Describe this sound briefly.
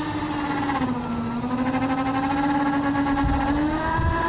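Electric ducted fans of a radio-controlled A-10 jet model whining as it taxis, the pitch following the throttle.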